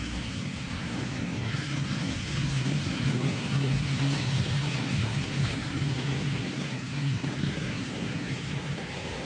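Model trains running on the track: a steady rolling hiss of wheels on rails with a low electric motor hum underneath, a little louder in the middle.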